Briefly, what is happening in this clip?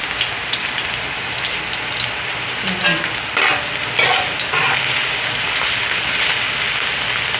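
Minced garlic sizzling in hot oil in a large metal wok, with a metal spatula scraping and clanking against the pan as it is stirred.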